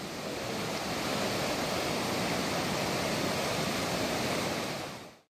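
Gushing mountain river running in white-water rapids over boulders, a steady rush of water that fades out shortly before the end.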